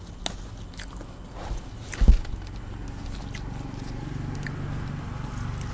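Close-up chewing and crunching of crispy fried spring rolls and fresh lettuce leaves, with scattered crisp crackles. There is one heavy low thump about two seconds in, and a low steady hum underneath from about halfway on.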